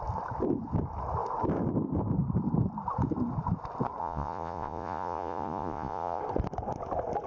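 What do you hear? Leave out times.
Muffled, steady rush and slosh of water through an underwater camera's microphone as swimmers move through the water.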